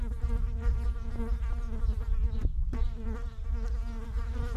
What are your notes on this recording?
dead fish on a coast. two contact mics under the corpse and two omnis above it...the feast of the flies